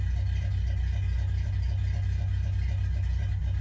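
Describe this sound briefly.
1964 Pontiac GTO's 389 V8 idling steadily while it warms up after a cold start, its sound deep and even, with no revs.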